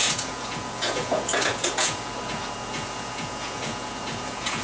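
Small sharp metal clicks and taps of a screwdriver and screws working on the metal casing of a Pioneer CDJ-800 mk2: one click near the start, a cluster about one and a half to two seconds in, then only faint ticks, over a faint steady hum.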